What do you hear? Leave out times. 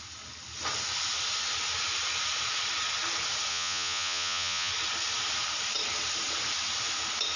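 Shrimp, garlic, onion and tomato sizzling in hot oil in a steel wok while a metal spatula stirs and scrapes the pan.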